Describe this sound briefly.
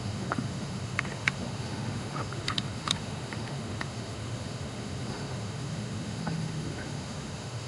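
Evening insects trilling steadily in two high, even bands, with scattered sharp clicks and snaps over a low background rumble.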